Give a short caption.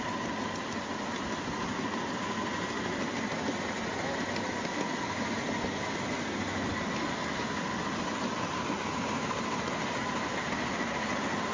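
Miniature ride-on live-steam train running along its track: the steady noise of the locomotive and cars, with a thin steady squeal that wavers slightly in pitch.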